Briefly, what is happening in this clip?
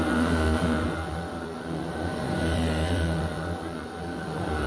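Cordless stick vacuum cleaner running on carpet.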